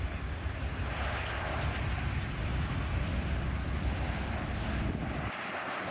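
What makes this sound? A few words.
jet engine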